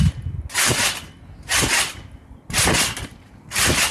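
A person bouncing on a trampoline mat: a whooshing thump about once a second, five bounces in a row.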